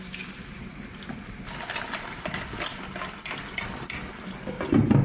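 Pipis and a splash of white wine sizzling and steaming in a hot frying pan of olive oil, a steady hiss with many small clicks and crackles as the shells are stirred with a wooden spoon. A man's voice starts near the end.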